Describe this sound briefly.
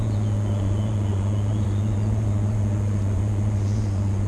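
Steady low hum with a faint high whine above it.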